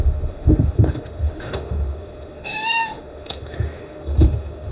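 Soft knocks and clicks of small things being handled, and about three seconds in a single short, wavering meow from a house cat.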